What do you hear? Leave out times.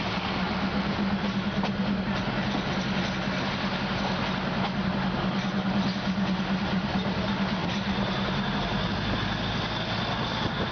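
Diesel passenger train running along the line, heard from inside a carriage at an open window: a steady rumble of wheels and wind over a low engine hum.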